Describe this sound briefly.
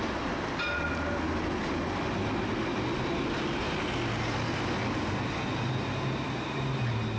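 City tram running along street track, its rolling and motor noise growing steadily louder as it approaches.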